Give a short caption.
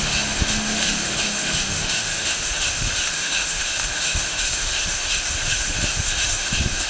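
Handheld heat gun blowing steadily into a metal pot while a spoon stirs green coffee beans, a continuous dry rattle and scrape of beans against the pot under the whir of the gun's fan.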